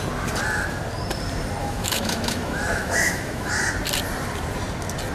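Crows cawing repeatedly, short harsh calls a second or so apart, with a few sharp clicks in between.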